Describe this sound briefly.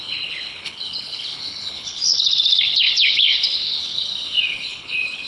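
Birds singing: two runs of quick, falling trilled notes.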